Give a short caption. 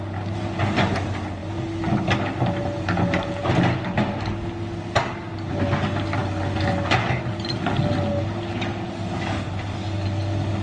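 Komatsu PC200 hydraulic excavator digging rocky soil: its diesel engine running steadily under load, with a hydraulic whine that rises and falls as the boom and bucket move. Scattered clanks and knocks of the steel bucket against stones.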